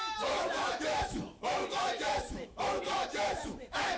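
A man and a woman shouting prayers loudly together, their raised voices overlapping.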